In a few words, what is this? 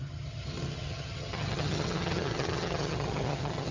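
truck engine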